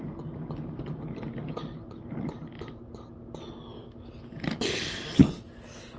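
Toy double-decker commuter coaches pushed by hand along a toy track, with small clicks and rattles of wheels and couplings. About five seconds in comes a short rushing noise and then a sharp knock, the loudest sound.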